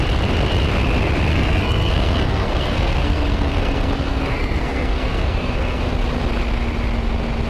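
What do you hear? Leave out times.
Motorcycle riding at highway speed with heavy wind noise on the microphone. Under it the TVS Apache RR 310's 312 cc single-cylinder engine pulls hard from about 105 toward 150 km/h.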